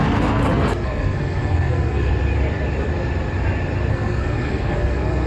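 Loud steady traffic or vehicle noise that cuts off abruptly about half a second in, giving way to a quieter steady low rumble with a faint, thin steady whine.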